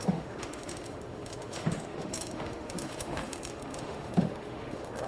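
Light jingling and clicking of a draft horse's bridle fittings, metal bit, curb chain and buckles, as the bridle is put on and the curb chain is hooked up.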